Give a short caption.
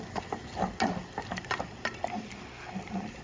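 Wooden spoon stirring caramel syrup in a saucepan, with irregular knocks and scrapes of spoon against pot, a few of them louder.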